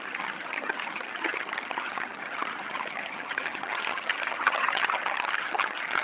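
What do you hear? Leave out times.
Canoe paddles working the water.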